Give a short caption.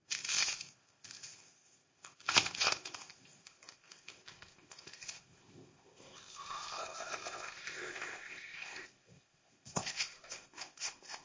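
Camp cooking handling sounds.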